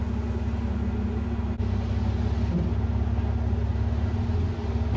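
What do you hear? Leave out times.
A motor runs with a steady hum as a loaded dump trailer's bed tips up and sawdust slides out.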